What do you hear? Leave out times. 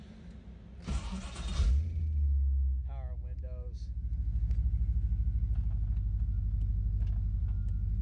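Clicks and key handling.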